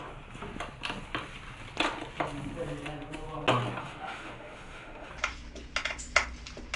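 A hex key clicking and clinking against bolt heads on a dental chair's steel backrest bracket as the bolts are worked into alignment. The sharp clicks come irregularly and grow busier toward the end.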